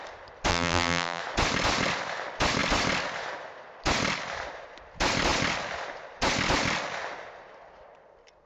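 Grand Power K100 pistol firing six shots at roughly one a second, the gaps widening toward the end. Each shot rings out with a long echo. A few faint clicks follow after the last echo fades.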